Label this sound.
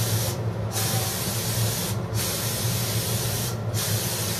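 sprayer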